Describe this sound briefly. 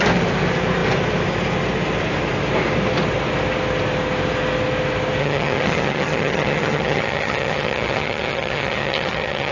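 Engine of a cable-ploughing rig running steadily under load as the plough draws plastic pipe into the ground.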